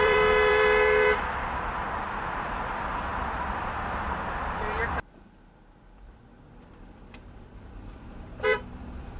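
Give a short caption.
Steady road and tyre noise from a car driving through a tunnel.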